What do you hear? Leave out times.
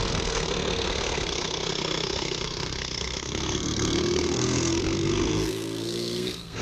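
A Honda Z50R mini bike with a 125cc Lifan clone single-cylinder four-stroke engine running under way.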